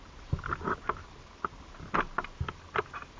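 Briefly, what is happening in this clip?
Irregular sharp clicks and a few dull knocks, muffled underwater through a GoPro's waterproof housing inside a crab trap.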